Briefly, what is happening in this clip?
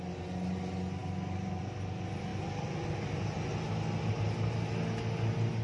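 Engine of an off-road vehicle running steadily under way, heard from the driver's seat.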